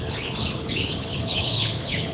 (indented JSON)
{
  "title": "Berlin Bürknerstr., backyard window - sparrows in front of my window",
  "date": "2008-09-10 12:00:00",
  "description": "10.09.2008 12:00\nall at once there were a bunch of clamorous sparrows in front of my window",
  "latitude": "52.49",
  "longitude": "13.42",
  "altitude": "45",
  "timezone": "Europe/Berlin"
}